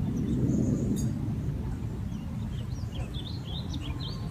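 Small birds chirping in short, high notes, mostly in the second half, over a steady low rumble that swells briefly about half a second in.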